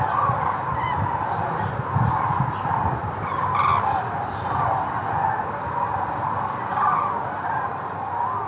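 A large flock of common cranes calling in flight overhead on migration: many overlapping calls that merge into one continuous chorus.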